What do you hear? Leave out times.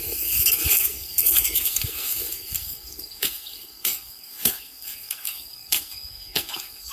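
Knife chopping bamboo shoots into slices.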